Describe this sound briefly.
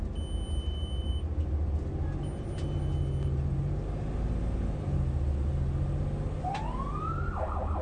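Fire truck engine running, heard from inside the crew cab.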